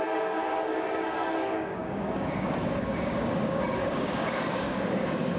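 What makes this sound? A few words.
diesel locomotive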